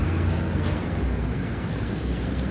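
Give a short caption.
Pencil scratching on paper in a run of quick, short strokes, sketching fine strands of hair, over a steady low hum.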